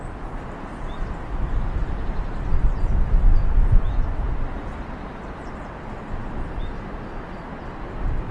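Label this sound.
bird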